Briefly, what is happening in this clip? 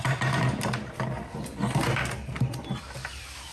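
Electrical cords and a plastic thermostat unit handled and pulled across a wooden tabletop: a quick run of clicks, knocks and rustling.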